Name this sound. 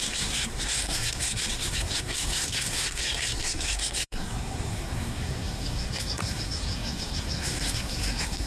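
ambience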